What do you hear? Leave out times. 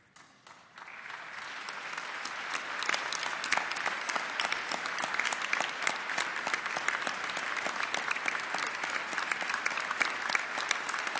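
Crowd applauding.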